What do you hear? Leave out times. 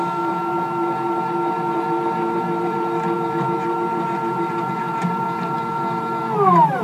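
Stepper motors of a home-built wooden CNC router driving the axes along acme lead screws on a return-to-origin move: a steady whine that holds one pitch.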